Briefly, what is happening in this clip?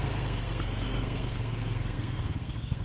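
ATV engine running steadily at low speed as the quad rolls along a dirt track.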